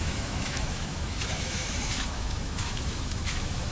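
Footsteps on sand, faint and irregular, over a steady low rumble on the microphone.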